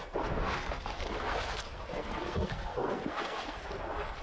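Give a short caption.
Rushing spring-runoff water, a steady noisy rush, with wind buffeting the microphone in low gusts.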